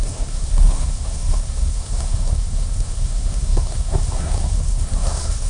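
A steady low rumble, with a few faint rustles and crinkles of gift wrapping paper being handled in the second half.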